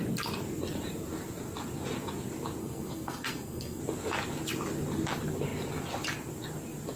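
Close-miked chewing of a Cobb salad with lettuce and broken-up crackers, with about half a dozen sharp clicks as a metal fork picks at the salad in a glass bowl.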